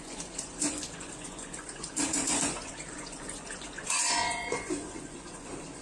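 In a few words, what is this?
spoon and pan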